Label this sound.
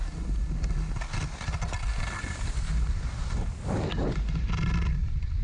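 skiing on snow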